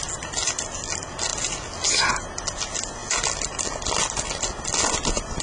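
A baseball card pack wrapper crinkling and being torn open, with the cards handled. Two sharp crackles, about three and four and a half seconds in, are the loudest.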